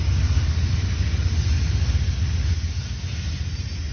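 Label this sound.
freight train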